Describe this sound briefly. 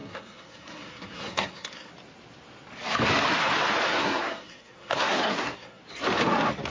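A heavy air-conditioner condenser unit being shoved and dragged over a pickup truck's ribbed bed liner.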